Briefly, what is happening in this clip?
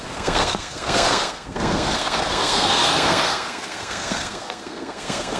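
Skis sliding and turning through snow, a rushing hiss that swells and eases with each turn, mixed with wind buffeting the helmet-mounted microphone.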